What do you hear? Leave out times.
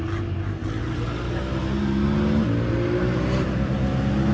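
Honda Talon side-by-side's parallel-twin engine revving under hard driving, its pitch wavering and stepping up and down with throttle and gear changes.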